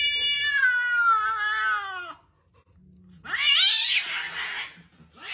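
A longhaired cat yowling: a long drawn-out call that falls in pitch, a harsh, noisy screech about three seconds in, then another long falling yowl near the end.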